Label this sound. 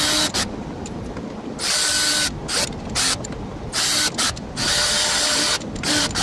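drill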